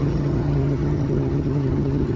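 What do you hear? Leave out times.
Aprilia Tuono V4 1100's V4 engine running as the motorcycle rides in traffic.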